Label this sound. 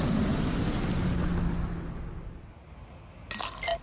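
animal calls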